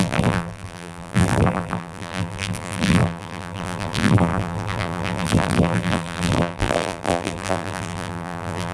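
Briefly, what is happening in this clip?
Skateboard rolling on concrete, broken by many sharp clacks and knocks of the deck and wheels hitting the ground and a wooden box during tricks.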